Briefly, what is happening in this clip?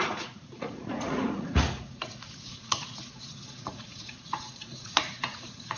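Strips of beef sizzling in hot grapeseed oil in a stainless steel Amway iCook pot while a utensil stirs them.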